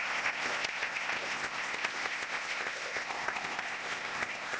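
Theatre audience applauding, a dense steady patter of many hands clapping that eases slightly over the few seconds.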